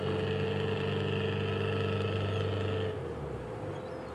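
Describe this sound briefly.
Fishing tug's diesel engine throttling up and down while manoeuvring to dock.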